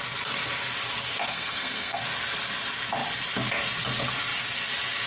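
Chicken drumsticks frying with spices in a stainless steel pot: a steady sizzle, with a wooden spoon stirring and knocking against the pot about half a dozen times.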